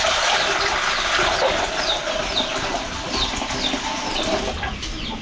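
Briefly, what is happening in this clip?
Cloudy rice-rinsing water poured from an aluminium pot into an aluminium bucket.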